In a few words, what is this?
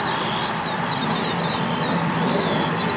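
jet airliner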